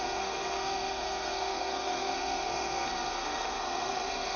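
Daewoo Puma 6G CNC lathe running with a steady high whine over a hiss.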